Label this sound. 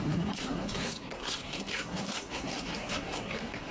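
chewing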